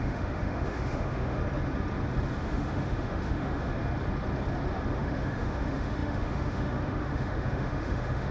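Fire engine engine running steadily at idle, a continuous low rumble with an even hum.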